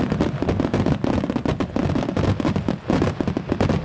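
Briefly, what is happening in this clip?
Fireworks finale: a rapid, dense barrage of aerial shell bursts, the bangs overlapping almost without pause.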